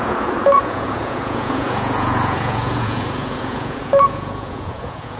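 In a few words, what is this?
traffic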